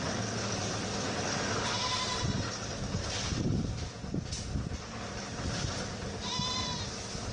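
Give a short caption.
Portable drum concrete mixer's engine running steadily, loud and constant.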